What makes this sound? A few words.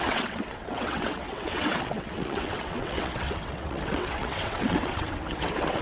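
wading footsteps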